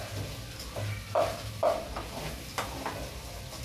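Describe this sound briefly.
A spoon stirring and scraping through rice and diced vegetables sautéing in a metal pot, with irregular scrapes and knocks, a few of them louder, over a faint sizzle of frying. The rice is being fried in the fat before the water goes in.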